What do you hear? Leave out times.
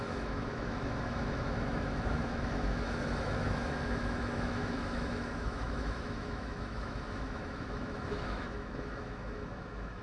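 2010 Yamaha R1's crossplane inline-four engine under way at road speed, mixed with wind and tyre rush.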